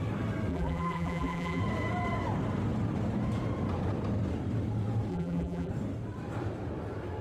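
Amusement-park ride vehicle rumbling along its track in a dark tunnel: a steady, loud rumble, with a few brief held higher tones over it about half a second in.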